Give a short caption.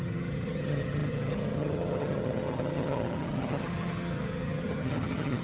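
Ducati SuperSport 939's L-twin engine running at a steady cruise.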